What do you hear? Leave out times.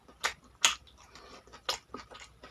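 Close-miked eating sounds of rice and chicken eaten by hand.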